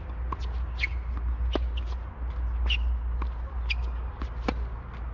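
Tennis rally on a hard court: a string of sharp racket strikes and ball bounces, with tennis shoes scuffing and squeaking on the court. A steady low wind rumble on the microphone runs underneath.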